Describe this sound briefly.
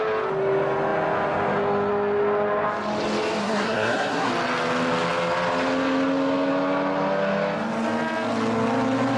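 Several race car engines at full throttle as a line of cars accelerates past and away, their notes climbing through the gears and dropping back at each upshift, several overlapping at once.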